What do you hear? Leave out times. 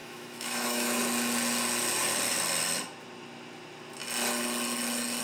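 Electric wood lathe running with a steady motor hum while a hand-held turning tool cuts a square wooden blank round.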